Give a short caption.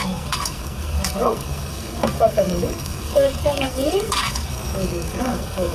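A small metal slotted spoon scraping and clicking against a small steel pot as chopped vegetables are pushed in and stirred, over a light sizzle of frying.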